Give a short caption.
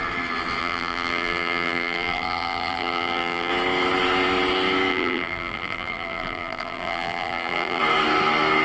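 Babetta moped's 50 cc two-stroke engine running under way, its pitch rising and falling several times as the throttle is opened and eased off, with a steady high whine running throughout.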